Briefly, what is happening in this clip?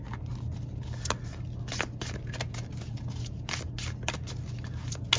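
A thin-cardstock tarot deck being shuffled by hand: a run of quick, irregular card flicks and slaps as the cards pass between the hands.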